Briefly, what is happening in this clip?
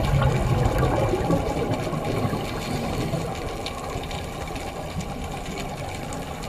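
Scuba regulator breathing heard underwater.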